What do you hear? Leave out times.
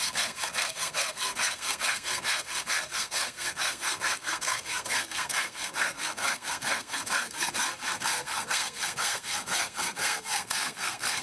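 Large hand saw cutting through a cedar log in quick, even back-and-forth strokes.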